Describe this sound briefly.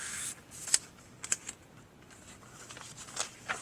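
Paper pages of a handmade junk journal being turned by hand: short, soft rustles and swishes of paper, with now and then a sharp flap or click as a page lands.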